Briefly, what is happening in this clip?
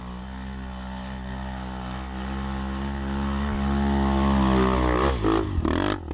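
Dirt bike engine running steadily and growing louder.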